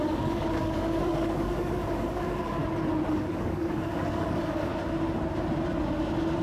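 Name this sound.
feed mill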